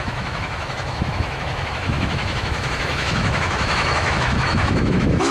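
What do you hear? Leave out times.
Union Pacific 844, a 4-8-4 steam locomotive, working upgrade: its exhaust chuffs grow louder as it approaches.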